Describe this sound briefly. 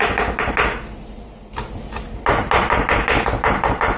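Kitchen knife chopping culantro leaves on a wooden cutting board: a few scattered taps.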